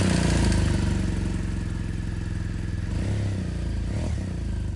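Motorcycle engine running steadily with a low, pulsing note, dying away at the end.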